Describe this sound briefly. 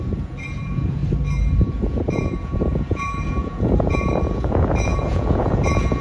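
A train approaches and passes.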